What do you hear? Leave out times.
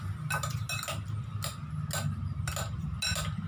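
Metal fork clinking and scraping against a glass bowl as a soft salad is stirred and mashed.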